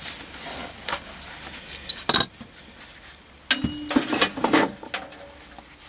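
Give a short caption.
Handling noise on a wooden workbench: scattered light knocks and small metallic clinks, with the rub and rustle of heavy leather being moved and folded.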